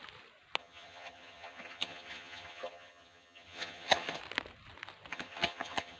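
A person wading through shallow swamp water: irregular splashes and sloshes of steps, coming more often and louder in the second half.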